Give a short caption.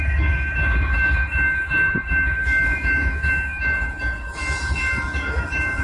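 Railroad crossing bell ringing steadily at a grade crossing, while a BNSF freight train rumbles past.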